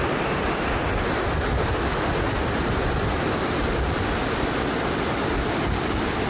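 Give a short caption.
Waterfall pouring over a rock ledge into a pool: a steady, even rush of falling water.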